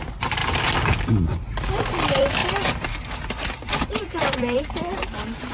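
Plastic food packaging crinkling and rustling as it is handled, in quick irregular crackles.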